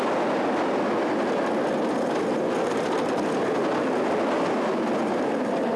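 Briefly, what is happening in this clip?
Nemesis inverted roller coaster train running at speed along its steel track, heard from on board as a steady, loud rumble.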